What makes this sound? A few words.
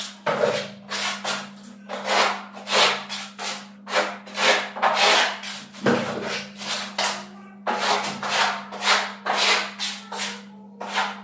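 plastering trowel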